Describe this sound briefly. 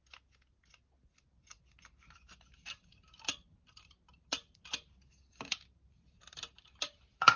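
Small plastic toy crossbow being handled.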